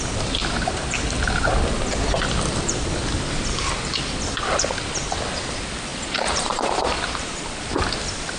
Soundscapes > Nature
Poás Volcano Wildtrack
This ambience was recorded next to the volcano's crater.